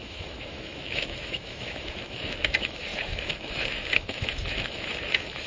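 Footsteps and rustling along a grassy path, irregular short scuffs that start about a second in, over a low rumble of wind on the microphone.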